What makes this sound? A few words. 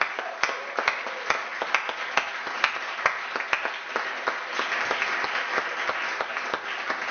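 audience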